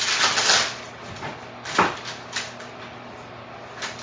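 Tracing paper rustling for under a second, then a light knock about two seconds in and a fainter one shortly after, as a rolling pin and a clothes iron are handled on a craft mat.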